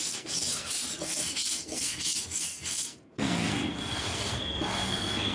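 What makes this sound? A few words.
sanding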